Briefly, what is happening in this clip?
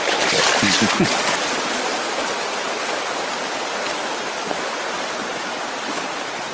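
Shallow rocky stream rushing steadily.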